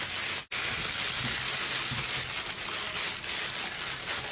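Thin plastic carrier bag crinkling and rustling as its knot is untied and a hand reaches in among the jujube fruits.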